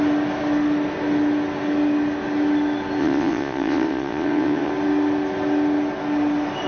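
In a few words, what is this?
textile machine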